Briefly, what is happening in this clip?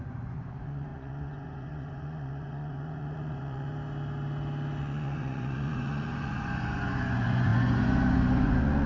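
1940 Ford pickup's LS3 V8, built to about 550 hp, running as the truck drives around slowly, its note rising and falling.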